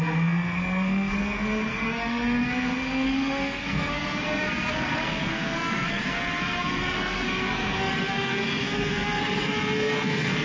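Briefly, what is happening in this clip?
Rusich (81-740/741) metro train pulling away from a station, heard from inside the car: its traction motors whine in several tones that rise steadily in pitch as the train accelerates, over the low rumble of the wheels on the rails.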